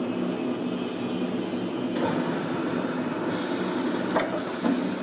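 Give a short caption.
A roller-type log-processing machine of a plywood line running.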